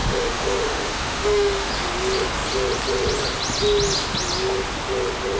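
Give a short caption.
Pigeon cooing.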